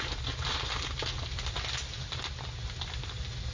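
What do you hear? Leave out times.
Plastic Ziploc bag crinkling and rustling as it is handled and folded, many small irregular crackles, over a steady low rumble.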